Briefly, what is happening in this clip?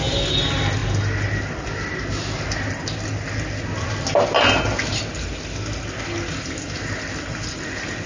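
A ladle clinking and scraping in a pan of sugar syrup while the syrup is tested for its ball consistency, with light water sounds.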